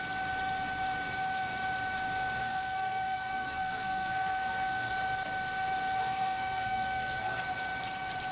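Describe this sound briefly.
Tap water running steadily into a stainless-steel sink, with a steady whine of one unchanging pitch throughout.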